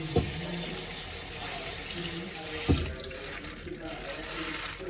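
Kitchen tap running water onto spinach leaves in a stainless mesh strainer in the sink, stopping about three seconds in. Two sharp knocks come about half a second and three seconds in.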